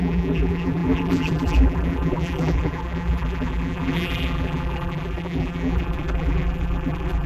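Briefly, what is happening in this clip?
Auto rickshaw's small engine running as it drives, heard from inside its open cabin along with road and wind noise.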